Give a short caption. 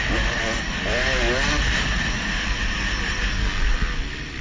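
Dirt bike engine revving up and down while ridden, its pitch rising and falling over and over with the throttle and gear changes. Wind rumbles on the microphone throughout.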